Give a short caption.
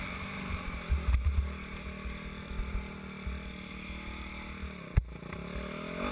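Dirt bike engine revving up and down as it is ridden over a rough, rocky trail, with knocks and rattles from the bike and wind rumble on the on-board microphone.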